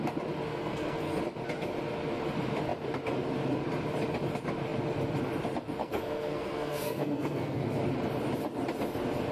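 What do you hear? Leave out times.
Izukyu 8000 series electric train running, heard from inside the car: a steady hum with a held tone from its Hitachi-built traction equipment, over running noise and the clack of wheels on rail joints.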